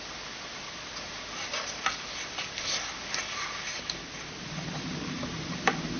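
Small plastic spoon stirring and scraping damp toy powder dough in a small plastic cup: faint, scratchy rubbing, with a light click about five and a half seconds in and a low hum in the second half.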